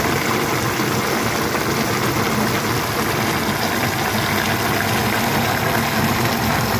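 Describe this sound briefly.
Minced meat and diced carrots simmering in broth in a wok: a steady bubbling hiss.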